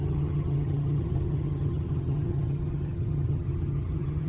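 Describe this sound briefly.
Low, steady engine and road rumble of a car driven slowly, heard from inside the cabin.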